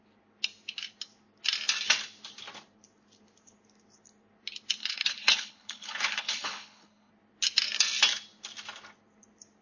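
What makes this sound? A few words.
coins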